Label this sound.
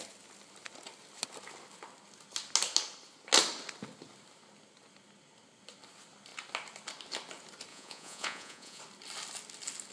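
packaging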